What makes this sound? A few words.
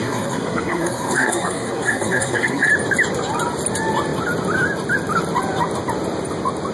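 puppy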